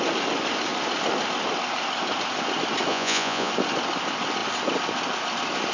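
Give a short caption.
Northwest 80D crane's engine running steadily as it lowers a load on the hook.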